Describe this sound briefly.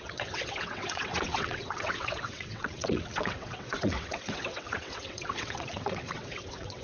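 A single-seat kayak being paddled: irregular small splashes and drips of water from the paddle strokes, with water lapping at the hull.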